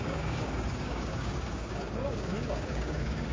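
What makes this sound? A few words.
bus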